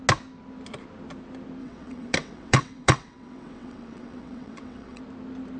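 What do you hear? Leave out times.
Hammer blows on a driver set in the aluminium crankcase screws of a 1972 Yamaha 250 MX engine, seating the screws.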